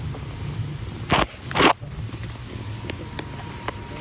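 Handling noise on the camera's microphone: two short rustling bursts about half a second apart, the first about one and a half seconds in, over a steady low hum.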